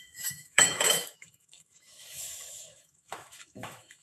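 Kitchen utensils knocking and scraping against a stainless-steel kadai: several short clinks, a soft hiss about two seconds in, then a few lighter knocks near the end as food is scraped from a bowl into the pan with a spatula.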